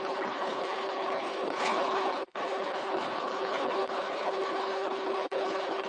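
Powered-on AHP AlphaTIG 200X inverter welder running with a steady fan hum and a constant tone. There is a small click at the start and another about one and a half seconds in as the multimeter probes are handled.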